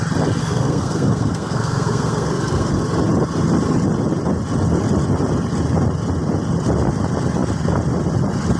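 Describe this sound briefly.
Motorcycle engine running steadily while riding along a dirt road, with wind rushing over the microphone.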